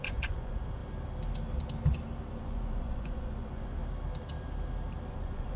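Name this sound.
computer keyboard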